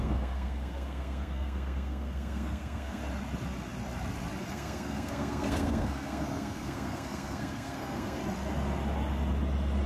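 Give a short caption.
Heavy diesel engines of an excavator and a dump truck running under load, a steady low rumble that swells and eases. Several brief sharp sounds cut through it.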